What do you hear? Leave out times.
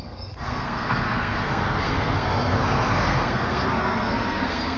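Crickets chirping in a steady, rhythmic high pulse.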